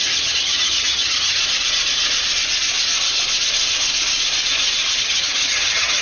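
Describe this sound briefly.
Steady, rapid back-and-forth rubbing by hand on the etched surface of a Damascus-and-wootz san mai kitchen knife blade, scrubbing it clean after etching to bring out the pattern.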